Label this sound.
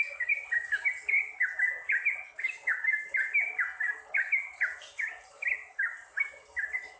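bulbul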